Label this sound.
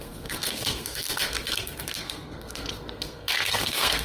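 card pack wrapper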